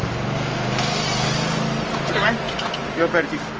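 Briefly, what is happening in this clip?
A motor vehicle's engine running close by.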